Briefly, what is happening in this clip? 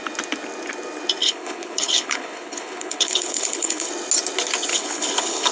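Whole spices and chopped onion frying in hot oil in a pot, with the light taps and scrapes of a spatula stirring them.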